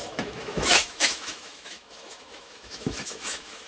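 Plastic sheeting and bubble wrap rustling and crinkling in irregular handfuls as a guitar is unwrapped. The loudest crinkles come about a second in, with another cluster near the end.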